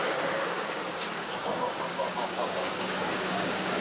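A motor vehicle engine running with a steady low hum over general street noise. There is a single click about a second in.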